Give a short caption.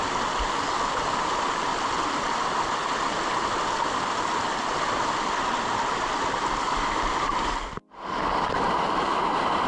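Small stream running over rocks with a steady rushing trickle.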